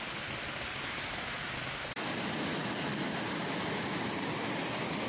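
Steady rushing noise, cutting abruptly about two seconds in to a louder, fuller rush.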